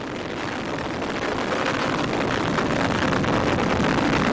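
Engines of an Astra launch rocket firing in flight: a noisy rumble that grows steadily louder.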